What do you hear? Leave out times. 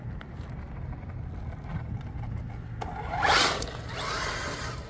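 Traxxas Ford Raptor-R RC truck's brushless electric motor whining up and down in pitch as the truck accelerates and slows through passes, over a steady low rumble.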